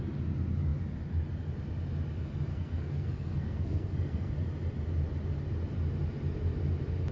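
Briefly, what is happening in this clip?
Steady low rumble of a car's road and engine noise, heard from inside the moving car's cabin.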